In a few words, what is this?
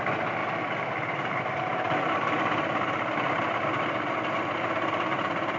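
welding machine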